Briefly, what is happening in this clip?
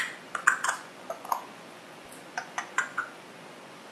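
Congo African grey parrot making a series of short, sharp clicks in three quick clusters with pauses between, a few with a brief falling chirp after them.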